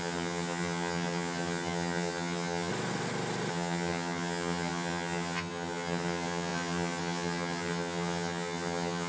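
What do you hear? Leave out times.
The live truck's generator running steadily, a constant engine hum.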